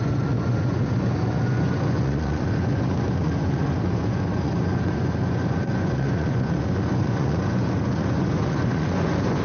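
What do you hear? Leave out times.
Hastings diesel-electric multiple unit running, heard from an open window.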